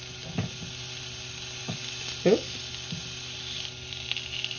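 Vegetables sizzling steadily on the hot nonstick grill plate of a Starfrit Rock electric smokeless grill set on high, as zucchini slices are laid down. A few brief knocks come through, the loudest about halfway.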